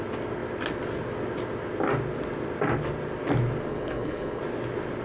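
A few soft taps and clicks from trading cards and packs being handled over quiet room tone, the loudest two about one and a half and two and a half seconds in.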